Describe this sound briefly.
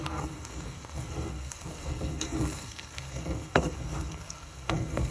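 Meat chunks frying in oil in a metal wok: a steady sizzle, broken by repeated scrapes and clinks as a slotted metal spatula stirs and turns the meat against the pan.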